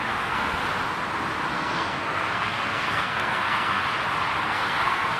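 Airbus A330-200 jet airliner on final approach, its engines heard as a steady, even roar that grows slightly louder as it nears.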